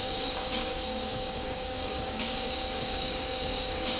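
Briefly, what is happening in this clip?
Airbrush hissing as it sprays paint in short passes, the air swelling and dropping as the trigger is worked, with a steady hum underneath.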